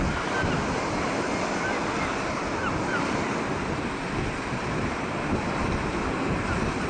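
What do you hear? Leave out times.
Rough sea surf breaking, with wind buffeting the microphone.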